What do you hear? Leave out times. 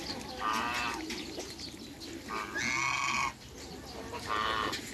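Domestic waterfowl calling.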